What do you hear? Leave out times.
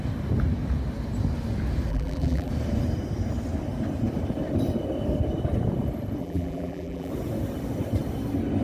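Articulated tram rolling slowly past at close range: a steady low rumble of wheels on the rails.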